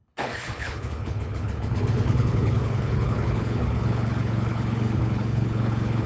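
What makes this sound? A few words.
snowblower engine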